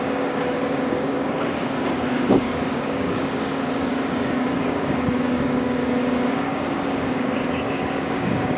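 JCB tracked excavator's diesel engine running steadily under load as it digs, a constant drone with a single sharp knock about two seconds in.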